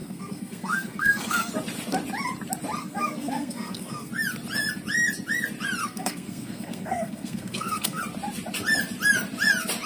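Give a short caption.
Puppies squeaking and whimpering as they nurse: many short, high squeaks in quick runs, over a steady low hum.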